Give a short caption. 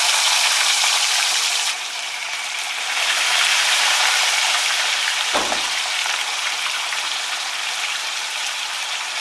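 Rohu fish steaks deep-frying in hot oil.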